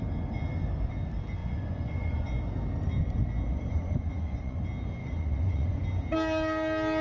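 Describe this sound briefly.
Diesel locomotive with a steady low rumble in the distance.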